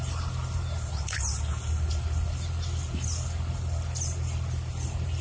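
Small birds chirping in short, high squeaks over a steady low rumble, with one sharp knock about one and a half seconds in.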